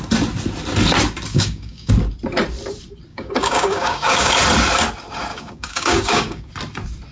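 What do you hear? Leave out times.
Order packing by hand: a cardboard mailer box folded and handled with scraping, rustling and small knocks.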